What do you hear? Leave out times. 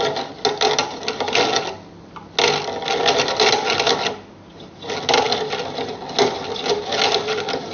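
Inland DB-100 fragging band saw's diamond blade running around its wheels as the bottom wheel is turned by hand to check the blade tracking.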